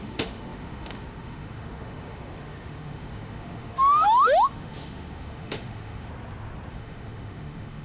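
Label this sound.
whistle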